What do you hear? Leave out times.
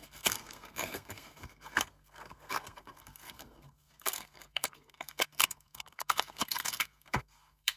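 A plastic blister pack is torn open from its cardboard backing card by hand, with bouts of crackling and crinkling plastic and tearing card.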